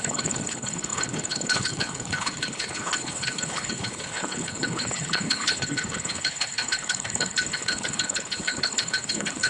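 Outdoor ambience: a steady high-pitched buzz with a regular chirping tick, about four a second, that grows plain from about five and a half seconds in, over a low, even rumble.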